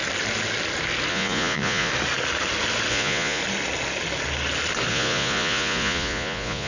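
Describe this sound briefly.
Frying pan sizzling with a steady hiss, with a few sharp clicks of metal utensils against a serving platter.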